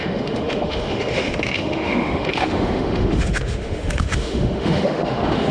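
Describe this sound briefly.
Shallow river water splashing and sloshing in many short irregular bursts over a steady rush of flowing water, as a tired steelhead is beached in the shallows.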